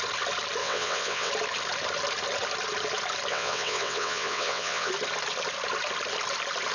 Walking Holme Water Trough and drain
A water trough on Kilnbent Road, nearBrownlowhill reservoir
18 April 2011, 13:00